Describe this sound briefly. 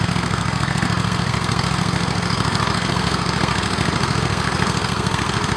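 25 hp Briggs & Stratton engine of a single-axle hydraulic-drive tractor running steadily at a constant speed.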